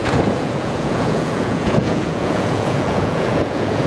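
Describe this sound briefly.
Wind buffeting the microphone over breaking waves, with a low, steady drone of boat engines underneath.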